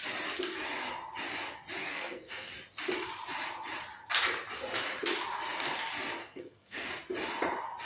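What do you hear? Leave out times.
Aerosol can of clear lacquer hissing in many short bursts as a light first mist coat is sprayed on.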